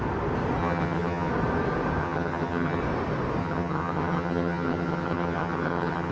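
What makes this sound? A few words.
siren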